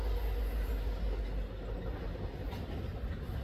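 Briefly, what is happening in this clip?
Canadian National freight train passing close by, led by an SD70M-2 and a C44-9W diesel locomotive.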